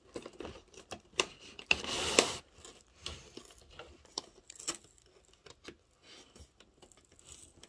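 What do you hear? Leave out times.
A cardboard doll box being worked open by hand: irregular scrapes, rustles, small taps and some tearing as the paperboard flaps and tabs are pried loose.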